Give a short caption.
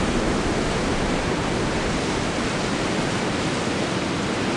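Ocean surf breaking and washing up the beach: a steady rushing.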